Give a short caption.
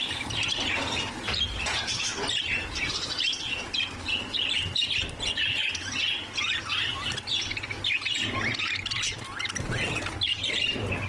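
A breeding flock of budgerigars chattering and warbling without pause, many birds at once, full of short overlapping chirps and squawks: the courtship chatter of budgies in breeding condition.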